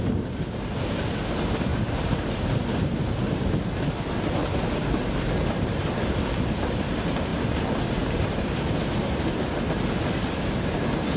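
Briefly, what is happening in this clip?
Loaded freight gondola wagons rolling past at low speed, their wheels clattering steadily over the rails.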